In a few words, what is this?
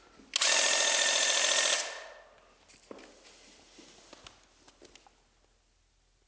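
paint sprayer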